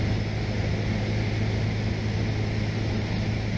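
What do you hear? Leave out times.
Cessna 172's piston engine and propeller droning steadily, heard from inside the cabin.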